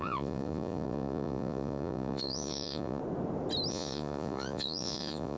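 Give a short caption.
Gulls calling.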